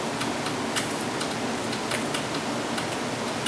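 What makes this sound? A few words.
clicks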